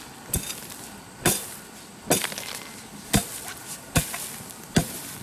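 A hoe chopping into dry, clumpy soil and grass tufts: seven sharp strikes, a little under one a second, breaking up the ground.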